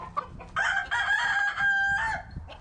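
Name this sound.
chicken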